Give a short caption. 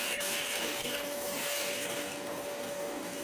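A Dyson DC65 Animal upright vacuum runs steadily with a high whine.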